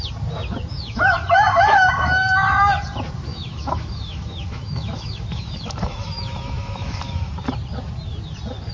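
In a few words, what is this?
rooster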